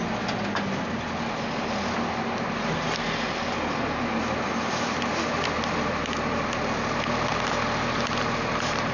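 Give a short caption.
Cummins ISC inline-six diesel of a Blue Bird CS transit bus running as the bus drives, heard from inside the cabin.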